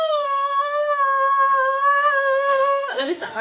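A woman's long, drawn-out wail, held on one slightly falling note for about three seconds, breaking into shorter wavering cries near the end.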